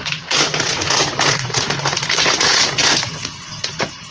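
Plastic packaging of a soft-plastic fishing bait crinkling in irregular bursts as it is handled, loudest a little past halfway.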